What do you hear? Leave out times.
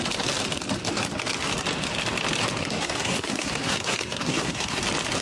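Heavy rain pelting the roof and windows of a car: a dense, steady patter of drops.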